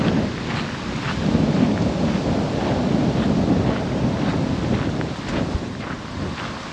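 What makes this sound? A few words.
wind noise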